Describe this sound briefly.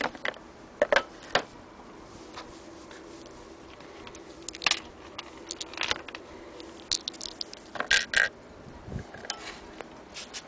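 Irregular clicks, knocks and scrapes of small metal parts being handled: the cast-iron hand crank attachment of a Willcox & Gibbs sewing machine and its loose fittings, knocking in several short clusters.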